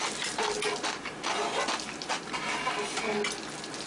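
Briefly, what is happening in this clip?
Close-up chewing and mouth smacking of stir-fried curry instant noodles, with many small wet clicks.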